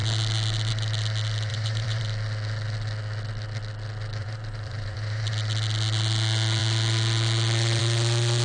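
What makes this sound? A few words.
motorcycle engine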